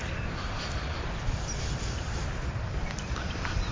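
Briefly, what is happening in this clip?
Outdoor walking ambience on a wet paved path: footsteps under a steady low rumble.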